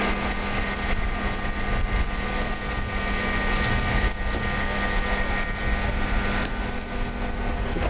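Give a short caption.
A large engine running steadily at a constant speed, a continuous drone with a low rumble, with wind noise on the microphone.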